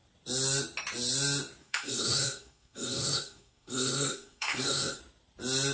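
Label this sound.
human voice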